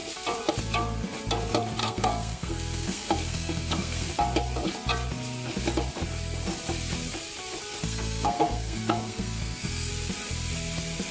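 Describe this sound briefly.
Sliced beef, chillies, shallots and garlic sizzling in hot oil in a metal wok while being stir-fried, the metal spatula scraping and clicking against the pan many times. A steady low rumble runs underneath.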